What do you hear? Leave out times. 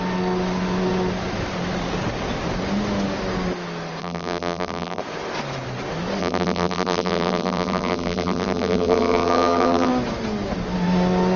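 Supercharged car engine (9.7 psi boost) heard from inside the cabin, pulling hard on a twisty road.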